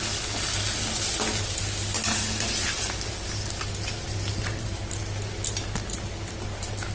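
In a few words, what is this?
sizzling pan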